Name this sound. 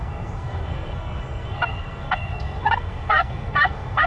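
wild turkey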